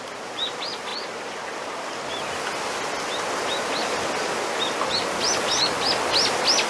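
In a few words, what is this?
bamboo rustling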